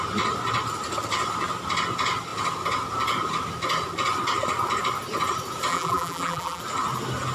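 Plastic clicking and rattling, about three clicks a second, as a green plastic stick is waved and knocked against a plastic laundry basket to tease a cat.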